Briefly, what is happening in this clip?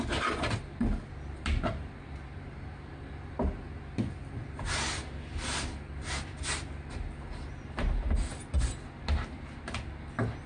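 Irregular knocks, taps and short scrapes of kitchen utensils being handled during fish preparation.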